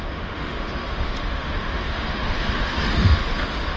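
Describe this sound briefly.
Rushing whitewater of a rocky creek heard from a kayaker's action camera, with wind rumble on the microphone.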